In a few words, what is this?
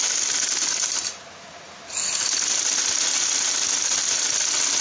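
sewing machine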